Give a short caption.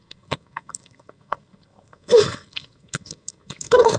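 A person eating instant noodles.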